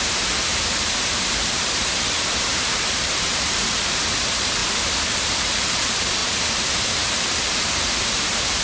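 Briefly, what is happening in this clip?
Waterfall on a river swollen by heavy rain, a loud steady rush of falling water.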